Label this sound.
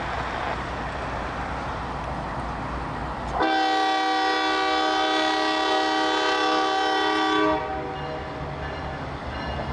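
train horn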